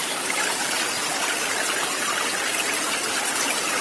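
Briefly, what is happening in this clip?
River water flowing over rocks in a steady, even rush.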